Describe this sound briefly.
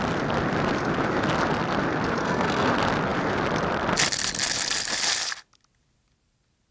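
Steady wind rush on the onboard camera's microphone of an electric glider coming in low.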